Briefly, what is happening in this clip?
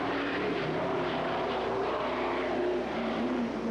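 Race car engine running hard on a mountain hillclimb course, its pitch rising and falling several times as it revs up and drops back.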